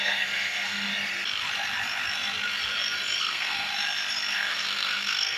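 A power tool running steadily as it works the material: a continuous hiss over a low, even motor hum.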